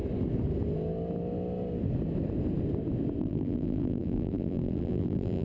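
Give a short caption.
Aprilia Tuono V4R's V4 engine on the move, revving up and dropping back again and again through a run of bends, its pitch rising under acceleration and falling off between.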